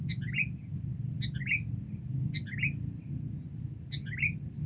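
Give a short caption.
Sooty-headed bulbul (kutilang) calling loudly: short, sharp call notes repeated at irregular intervals, often in quick pairs.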